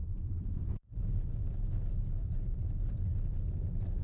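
Steady low rumble of a car's engine and tyres heard from inside the cabin while driving. The sound cuts out for an instant about a second in, then resumes unchanged.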